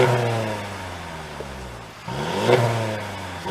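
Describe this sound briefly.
Mercedes C300 coupe's turbocharged four-cylinder engine, heard at the exhaust fitted with a resonator delete, revved while parked.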